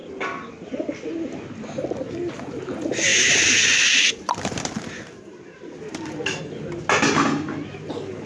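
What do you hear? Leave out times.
Flock of domestic high-flyer pigeons cooing, a low warbling that goes on throughout.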